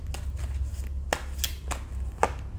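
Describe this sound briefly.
Tarot cards being shuffled and handled.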